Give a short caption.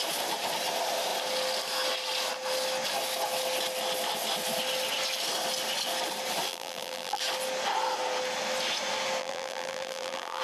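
Vacuum cleaner running with a steady whine and rushing air, with scraping and clicking against surfaces.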